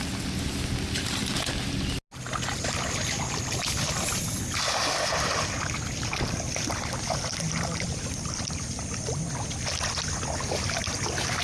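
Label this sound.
footsteps in water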